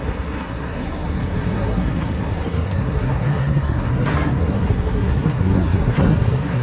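Car engine and road noise heard from inside the cabin while driving, a steady low rumble. A short thump stands out a little past six seconds in, with a second one about a second and a half later.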